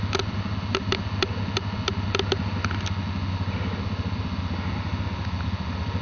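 A vehicle engine idling steadily, with a series of sharp clicks in the first half.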